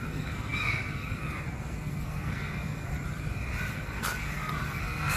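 Birds calling several times in short, harsh calls, over a steady low rumble.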